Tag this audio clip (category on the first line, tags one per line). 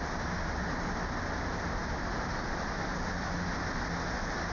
Soundscapes > Nature
artistic-intervention
natural-soundscape
field-recording
modified-soundscape
alice-holt-forest
soundscape
Dendrophone
data-to-sound
sound-installation